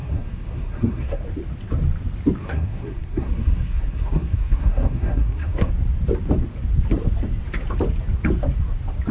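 Small waves slapping and lapping irregularly against a boat's hull, several splashes a second, over a steady low rumble of wind buffeting the microphone.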